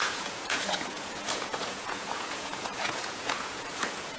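Tarot cards being handled: a handful of faint, scattered clicks and taps as a card is taken from the deck and laid down on the cards spread on the table.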